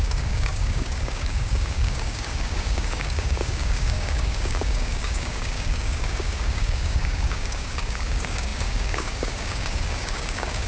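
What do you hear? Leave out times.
Heavy rain falling steadily, a dense hiss over the water, with many sharp ticks of drops striking the plastic bag over the camera and a strong low rumble under it.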